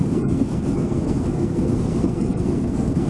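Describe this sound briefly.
Brooks Falls' whitewater rushing: a loud, steady, low roar of falling water that does not change.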